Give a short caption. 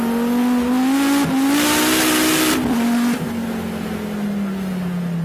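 Rally car engine heard from inside the cabin, revving up and down continuously as the car is driven hard.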